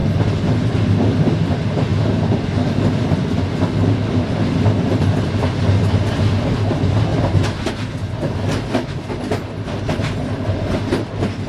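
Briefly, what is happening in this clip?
Diesel-hauled passenger train running: a steady low drone with wheel rumble on the rails.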